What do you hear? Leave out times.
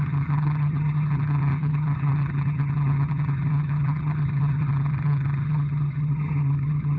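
Towing motorboat's engine running steadily at speed, a constant low drone, over the rushing hiss of the churning wake behind the stern.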